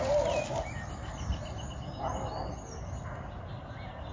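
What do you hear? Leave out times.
Small birds chirping in the background over a steady low rumble.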